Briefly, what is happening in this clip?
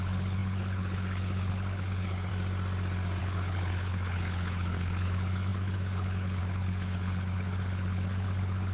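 Fiat tractor engine running at a steady, even speed, heard close from the driver's seat as the tractor drives over rough dirt.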